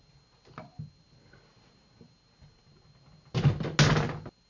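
Mid-tower PC case being tipped onto its side and set down on a stone tabletop: a loud knocking thud with two hits close together, lasting about a second, about three and a half seconds in. A few faint handling clicks come before it.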